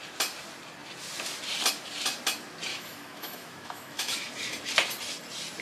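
Scattered light clicks and knocks of hard plastic as the rear handle housing of an angle grinder is pushed back onto the motor body and turned to line up its screw holes.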